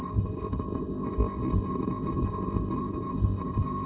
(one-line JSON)
{"title": "boxberg, transnaturale, installation, klangplateau - boxberg o/l, installation klangtableau recording 02", "date": "2009-11-26 20:48:00", "description": "long recording of the sound lab work during the transnaturale 2009 - here: water ambience based on local field recordings", "latitude": "51.40", "longitude": "14.57", "altitude": "133", "timezone": "Europe/Berlin"}